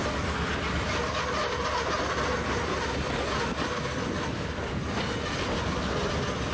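Freight train of boxcars rolling past close by: a steady, even noise of steel wheels running on the rails.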